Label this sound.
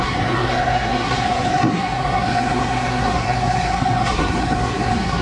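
truck engine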